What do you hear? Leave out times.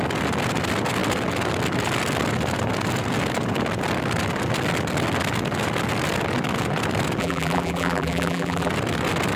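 Steady rush of wind on the microphone over the running of a Bajaj Platina's single-cylinder engine, cruising at road speed.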